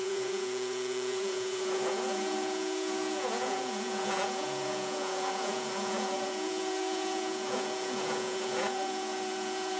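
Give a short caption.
Hobby CNC router engraving cardboard: the rotary-tool spindle runs at a steady high whine while the bit cuts. The machine's stepper motors sing in pitches that swoop up and down over and over as the gantry traces the letters, with short held notes on the straight moves.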